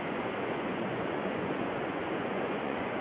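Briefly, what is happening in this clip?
Steady rushing of surf and wind, with an even level and no distinct wave breaks.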